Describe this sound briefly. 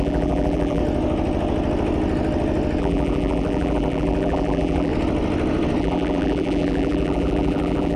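Walk-behind two-wheel hand tractor (kuliglig) with a rotary tiller, its engine running steadily under load while the rotor blades work the field soil fine and soft.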